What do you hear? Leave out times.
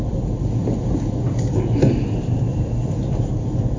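Boccette balls bowled by hand across a billiard table, with short sharp knocks of ball on ball and cushion.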